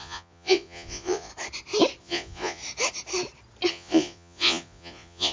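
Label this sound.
panting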